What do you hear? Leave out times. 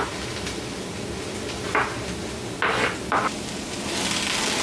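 Several sharp knocks on a skillet.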